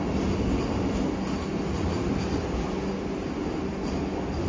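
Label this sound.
train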